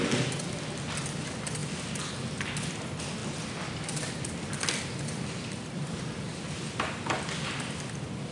Jacob-und-Wilhelm-Grimm-Zentrum, Campus Mitte, Berlin, Deutschland - Grimm-Zentrum, Berlin - library reading room ambience
Grimm-Zentrum, Berlin - library reading room ambience. [I used the Hi-MD recorder Sony MZ-NH900 with external microphone Beyerdynamic MCE 82]